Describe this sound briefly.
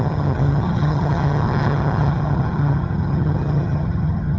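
Airbus A320-211's two CFM56-5A turbofan engines at takeoff thrust during the takeoff roll: a loud, steady jet roar.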